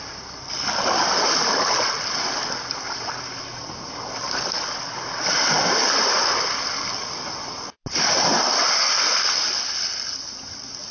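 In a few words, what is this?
waves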